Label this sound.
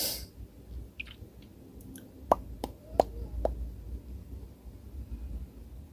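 breathing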